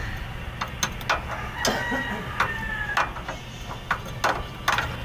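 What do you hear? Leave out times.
A wrench working a 14 mm bolt loose from the air dryer's mounting bracket: irregular metallic clicks and taps.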